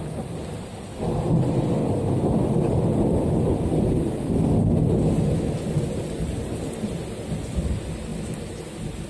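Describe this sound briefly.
Rolling thunder.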